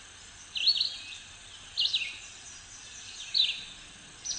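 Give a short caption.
A songbird calling outdoors.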